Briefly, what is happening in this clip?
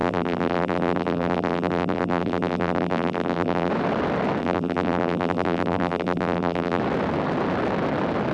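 Steady, loud noise of a Mooney M20C single-engine light aircraft in cruise flight: the rush of air past the airframe and microphone blended with the engine's drone, unchanging throughout.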